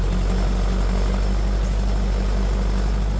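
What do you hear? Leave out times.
Case IH 845 XL tractor's diesel engine running steadily, heard from inside the cab.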